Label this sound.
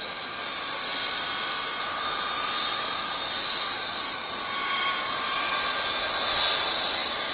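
jet engine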